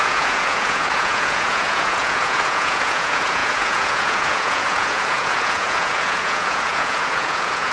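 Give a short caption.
Concert audience applauding steadily, a dense, even clapping that holds at one level throughout.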